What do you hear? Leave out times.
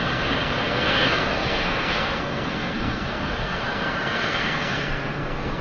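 Jet airliner engines as a twin-jet climbs away after takeoff.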